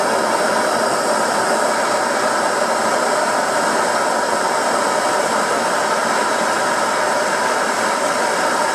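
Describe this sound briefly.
Two handheld gas torches, one on a blue propane cylinder and one on a yellow Bernzomatic MAP-Pro cylinder, burning with a steady rushing hiss.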